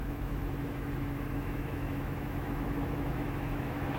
Strada Nicolae Milescu Spătaru, Chișinău, Moldova - The unfinished bridge at Ciocana
The recording was done on the top of a unfinished bridge at the end of the city Chisinau. On that bridge often young folks come and hung around. In the recording are sounds of all sorts of cars, people talking here and there and some crickets a little later on. The recording was done with Zoom H6 (SSH-6).
September 2018